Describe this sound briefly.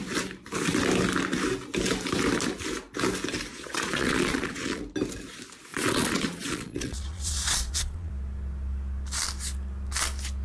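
Slime handled in three kinds in turn.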